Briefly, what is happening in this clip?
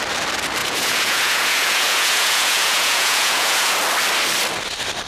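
Wind rushing over the microphone of a skydiver's POV camera.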